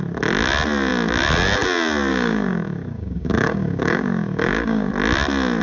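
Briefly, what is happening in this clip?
Kawasaki Ninja 400's parallel-twin engine, breathing through a DRIFT XAUST slip-on exhaust, revved over and over in neutral: quick throttle blips, each rising and falling in pitch, one after another with little idle between.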